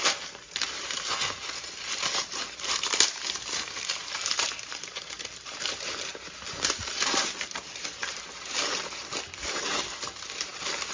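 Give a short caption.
Newspaper and plastic packing wrap being torn and crumpled by hand, an irregular, continuous crackling and rustling.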